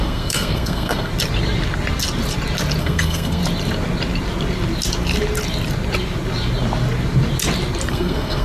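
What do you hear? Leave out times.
A person chewing a crunchy hard taco shell close to the microphone, with scattered sharp crunches as the shell breaks.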